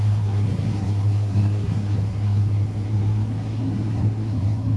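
Pontiac Trans Am's V8 engine idling steadily, with a deep even hum.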